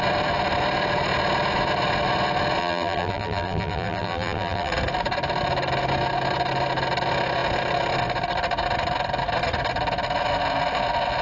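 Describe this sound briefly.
Motorcycle engine and exhaust running steadily while riding, heard from low by the rear wheel.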